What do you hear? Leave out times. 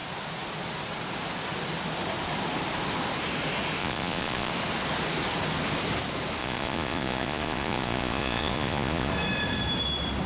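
Passenger coaches of a steam excursion train rolling past: a steady rumble and clatter of wheels on rail.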